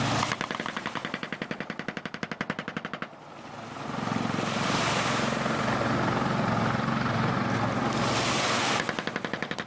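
Long burst of rapid automatic machine-gun fire, about a dozen shots a second, for about three seconds. A boat engine then runs steadily with wash noise, and a second burst of fire begins near the end.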